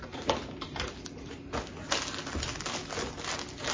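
Plastic and cardboard costume packaging crinkling and rustling as it is handled and opened by hand, in a run of short crackles that gets busier about halfway through.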